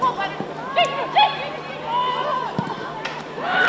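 Live match sound at a women's football game: scattered shouts and calls from players and a small crowd, then a swell of cheering near the end as a goal goes in.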